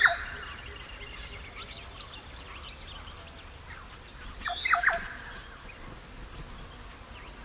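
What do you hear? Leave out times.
Birds calling.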